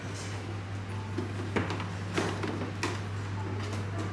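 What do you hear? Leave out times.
Steady low hum of indoor room tone.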